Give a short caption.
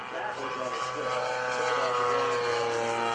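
Twin-cylinder two-stroke gasoline engine (Desert Aircraft DA-100) of a large-scale radio-controlled Pitts Model 12 biplane running in flight during aerobatics.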